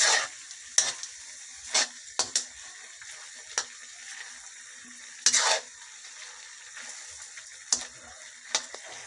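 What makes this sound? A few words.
stir-frying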